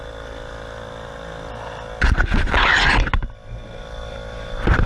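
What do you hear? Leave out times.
Small Mercury outboard motor driving an inflatable dinghy.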